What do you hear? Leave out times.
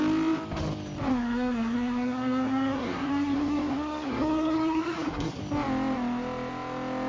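A car's engine accelerating through the gears.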